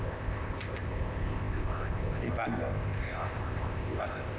Hualien Station, Taiwan - walk in the Station
Through the underground passage to the platform, Sony PCM D50 + Soundman OKM II